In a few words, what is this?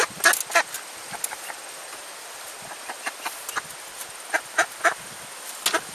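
duck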